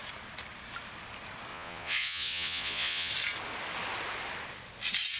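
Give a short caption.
Water sloshing and splashing as a metal detector and sand scoop are worked in shallow water, with several louder bursts of splashing and a few sharp clinks and rattles from the scoop's contents.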